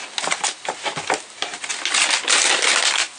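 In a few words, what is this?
tissue paper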